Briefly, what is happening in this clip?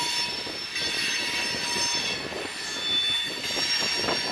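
Freight train of loaded covered hopper cars rolling through a curve, its steel wheels squealing against the rail in several steady high-pitched tones.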